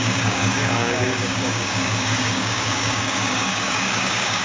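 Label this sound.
car engine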